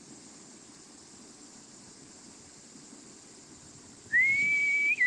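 A single loud whistled note, about a second long, sliding up at the start and then held, with a short break and a slightly lower pitch near the end. It comes over a steady background hiss.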